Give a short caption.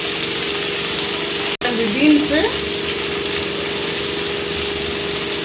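Chopped vegetables frying in oil in a kadai: a steady sizzle.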